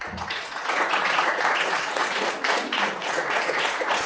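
Audience applause: many people clapping together, starting a moment in and holding steady.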